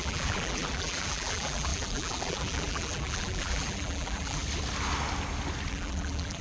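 Wind rumbling on the microphone over water splashing and lapping against a sea kayak and its paddle blade in choppy water, with a louder splash about four and a half seconds in.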